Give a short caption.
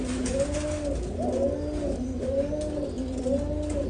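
Domestic high-flying pigeons cooing: a regular run of rising-and-falling coos.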